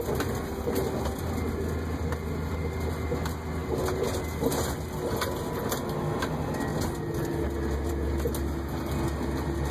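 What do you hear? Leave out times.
Off-road haul truck's diesel engine running steadily, heard from inside the cab on a rough dirt road.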